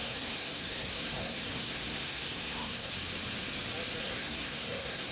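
Steady, unbroken hiss of shearing-shed machinery running: electric shearing handpieces at work on Angora goats and a large fan blowing. Faint voices can be heard under it.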